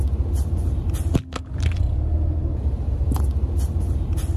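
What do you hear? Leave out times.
Car engine running low and steady while a tyre rolls over plastic slime containers on asphalt, with sharp cracks and pops as they break.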